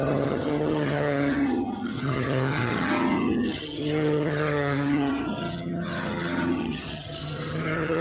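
Dirt-track race cars of the 1600 cc standard class passing one after another with their engines revving hard. The engine pitch shifts in steps every second or so as they change gear.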